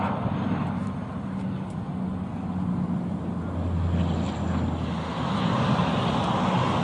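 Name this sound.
airplane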